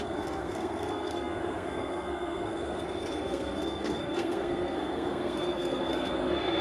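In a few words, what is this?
engine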